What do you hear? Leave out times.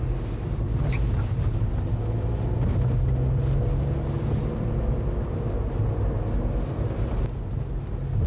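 Steady engine and road noise heard from inside a vehicle's cabin as it drives on a wet road. The engine note swells and changes pitch several times as it pulls away and accelerates.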